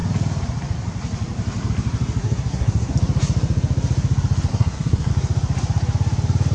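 A small engine, likely a motorbike, idling with a fast, even, low throb. It cuts off abruptly near the end.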